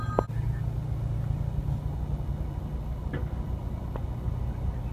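Steady low rumble of a car's running engine and road noise heard inside the cabin while creeping along in traffic. A faint high tone cuts off abruptly about half a second in, and two faint ticks come later.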